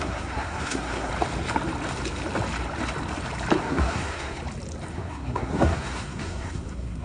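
Lake water splashing and sloshing as two swimmers stroke through it: a low, steady wash of small splashes, with a slightly louder splash near the middle and another later on.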